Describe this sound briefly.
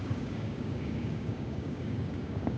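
Wind buffeting the phone's microphone: a steady low rumble.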